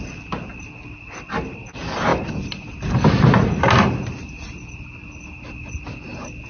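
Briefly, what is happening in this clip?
Crickets chirring steadily, with a few scattered knocks and scuffs from boards and tools being handled at a work table.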